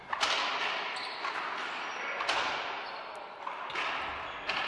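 Racquetball rally in an enclosed court: four sharp smacks of racquets hitting the ball and the ball striking the walls, about a second or two apart, each ringing out in the court's echo.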